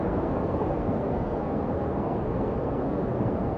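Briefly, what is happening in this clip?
Steady, unbroken rushing white noise with a few slight, slow swells in level.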